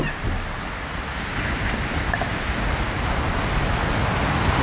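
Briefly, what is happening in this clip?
Crickets chirping at night, a steady run of short, evenly spaced chirps over a soft hiss of background noise.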